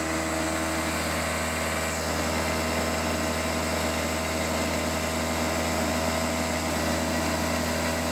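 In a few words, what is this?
lawnmower engine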